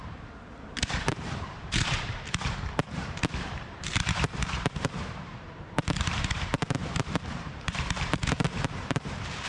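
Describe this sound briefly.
Fireworks display: a rapid barrage of mortar launches and aerial shell bursts, with short lulls.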